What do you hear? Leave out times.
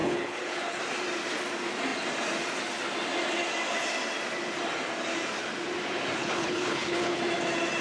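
Double-stack intermodal container train's well cars rolling past, their wheels giving a steady squealing tone over a rumble, with a few sharp clacks from the rails.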